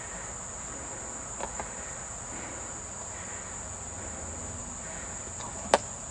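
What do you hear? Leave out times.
Steady high-pitched chorus of crickets in a grass field.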